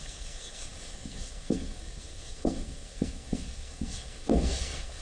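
Marker pen writing on a whiteboard: a series of faint short strokes and taps, the loudest about four and a half seconds in.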